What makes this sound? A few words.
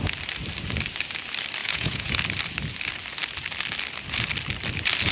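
wind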